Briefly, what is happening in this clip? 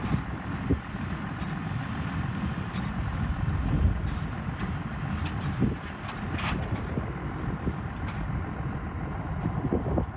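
Tractor engine running steadily, with a few short knocks from the machinery.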